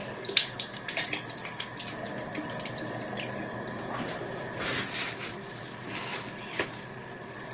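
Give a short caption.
Bathroom sink tap running while hands are rubbed and rinsed under it, with scattered splashes and drips: sticky face mask being washed off the hands.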